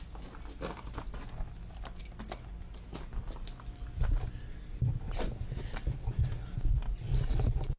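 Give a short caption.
Irregular metallic clicks and knocks, with keys jangling and footsteps, from hands-on work at a steel gate lock, over a steady low rumble.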